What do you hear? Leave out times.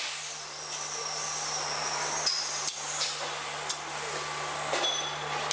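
Sharp metal taps and knocks on a steel pipe: a few scattered single knocks.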